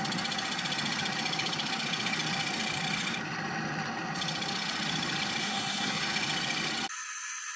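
Wood lathe running while a turning tool cuts a spinning Western red cedar blank, a steady mechanical noise. About seven seconds in it cuts off abruptly into a thinner, higher hiss.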